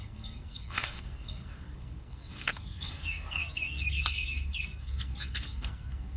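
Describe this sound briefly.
Small birds chirping in quick runs of short, high, falling notes, repeated again and again, over a low steady rumble.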